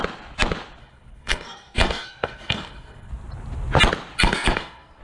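Semi-automatic pistol firing at close range: a string of sharp shots, mostly in pairs about half a second apart, some with a brief metallic ring after them. Near the end, footsteps crunch on gravel as the shooter moves.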